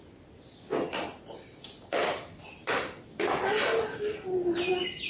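Clothes being handled and shaken out during laundry folding: a few sharp snaps and rustles of fabric, the loudest about one and a half seconds in. A short wordless voice and some high chirps follow in the second half.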